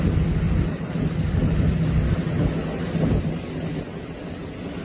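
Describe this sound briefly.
Motorboat engine running steadily under way, with the wake churning and splashing behind the stern and wind buffeting the microphone.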